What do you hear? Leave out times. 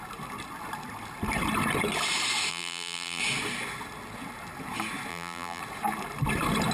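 Scuba diver breathing through a regulator.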